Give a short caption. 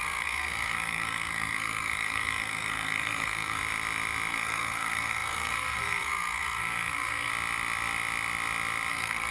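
Onboard sound of a Briggs & Stratton Raptor racing-kart engine running at speed, its pitch swelling and easing slightly as the kart goes round the oval.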